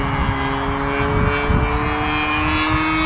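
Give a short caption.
A radio-controlled P-47D Thunderbolt model flying overhead on its MVVS 26cc petrol engine.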